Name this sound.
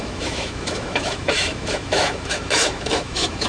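scissors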